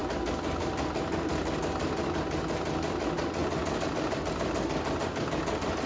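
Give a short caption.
CNY computerized embroidery machine stitching a design, its needle and freshly fitted rotary hook running at a steady, fast stitching rhythm.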